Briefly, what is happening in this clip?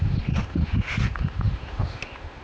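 Wind buffeting the microphone in gusts.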